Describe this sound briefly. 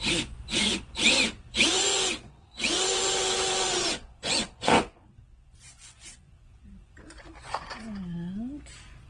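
Cordless drill driving wood screws into a thick pine board: a few short trigger bursts.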